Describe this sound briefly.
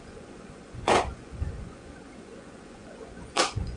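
Hands working the hair of a mannequin head close to the microphone: soft rustling and handling noise broken by several sharp clicks and snaps.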